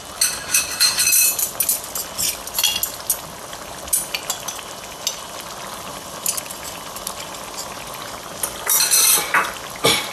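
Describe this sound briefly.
Wooden spoon stirring and knocking against a stainless-steel pan of simmering spicy butter sauce, over a faint bubbling. Scattered clinks and knocks of spice jars.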